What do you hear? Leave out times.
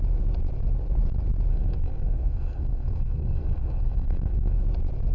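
Steady low rumble of a car driving, its engine and tyre noise picked up by the dashcam inside the cabin.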